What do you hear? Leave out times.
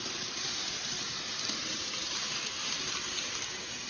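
N-gauge model train running on KATO Unitrack track: a steady hiss from the wheels on the rails and the small motor, swelling and easing as the train goes round the loops, with a few brief clicks.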